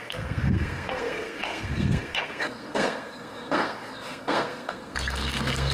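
Knife chopping on a wooden cutting board, about six sharp strokes at uneven intervals.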